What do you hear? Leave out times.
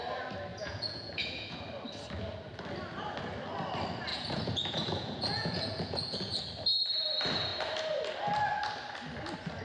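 Basketball game on a hardwood gym court: sneakers squeaking over and over, the ball bouncing, and players' and spectators' voices.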